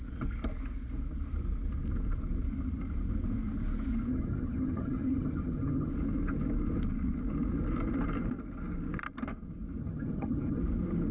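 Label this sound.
wind noise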